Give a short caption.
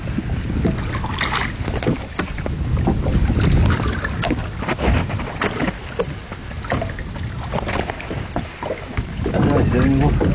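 Wind rumbling on the microphone aboard a fishing boat at sea.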